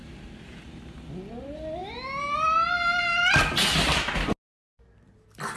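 Domestic cat yowling: one long call that climbs steadily in pitch over about two seconds, then breaks into a loud, harsh screech as the cat lunges, and cuts off suddenly.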